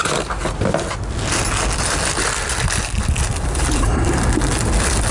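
Thin plastic bag crinkling and rustling as it is handled and opened to get out the small mounted grinding stones, a steady crackle throughout.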